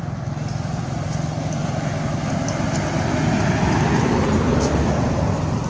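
An engine running with a steady low hum, growing a little louder about halfway through.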